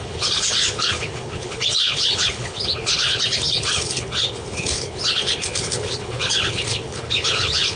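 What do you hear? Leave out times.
Irregular rustling and handling noise as a knife and its leather sheath are handled.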